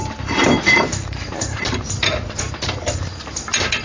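Metal clinking and clicking of a wrench working on a WRX four-piston brake caliper as it is fitted and bolted onto the knuckle: one sharp knock a little under a second in, then a quick run of small clicks near the end, over a low steady hum.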